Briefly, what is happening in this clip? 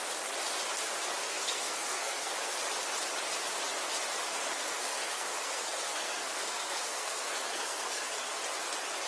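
Steady rain: an even hiss of falling drops that keeps up without a break.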